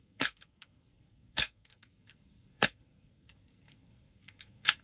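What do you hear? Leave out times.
MGC G19 Gen2 model pistol being dry-fired to test its repaired trigger part.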